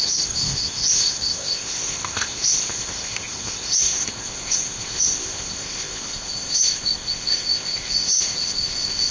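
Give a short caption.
Crickets and other insects chirping.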